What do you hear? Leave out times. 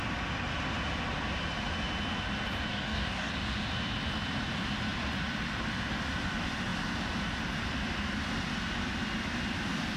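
Boeing 777's GE90 turbofan engines running at taxi power: a steady jet whine over a rush of air. The high-pitched hiss grows stronger late on.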